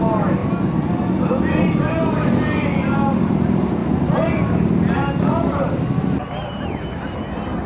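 Speedway sidecar engines running at the dirt track, with people's voices over them; the engine noise drops about six and a half seconds in.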